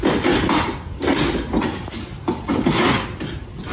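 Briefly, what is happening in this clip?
Hardened glazing putty being chipped and scraped out of a wooden window sash with a chisel: an irregular run of scrapes and short clicks of the blade against the old putty and wood.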